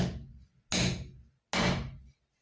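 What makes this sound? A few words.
mallet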